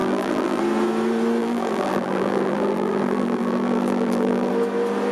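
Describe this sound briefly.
Honda CR-X EE8's 1.6-litre VTEC four-cylinder engine heard from inside the cabin, revving up under hard acceleration on track.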